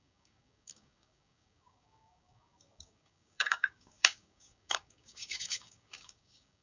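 Hands rubbing moisturizing lotion into skin, with a small plastic jar being handled: soft hissy rubbing and scattered clicks and knocks, a sharp click about three and a half seconds in being the loudest.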